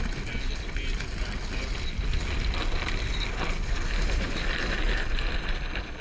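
A Dart 18 catamaran's launching trolley rolling over gravel as it is pushed, a steady crunching with scattered small crackles, over a low rumble of wind on the microphone.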